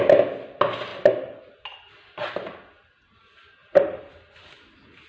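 About five sharp knocks and clinks of kitchen containers and utensils being set down on a stone countertop, each with a short ring.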